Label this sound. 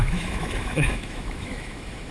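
kayak paddle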